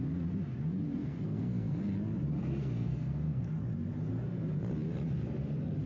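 Several motocross bikes' engines revving up and easing off over and over as they race around a dirt track, their pitches rising and falling and overlapping.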